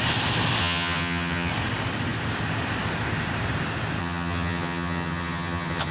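Steady outdoor background noise: a low rumble with a hiss over it, and a single sharp click near the end.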